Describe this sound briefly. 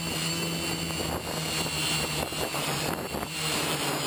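FPV drone's electric motors and propellers buzzing steadily, picked up by its onboard camera.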